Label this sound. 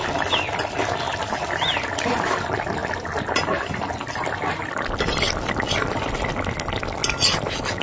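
cooking pot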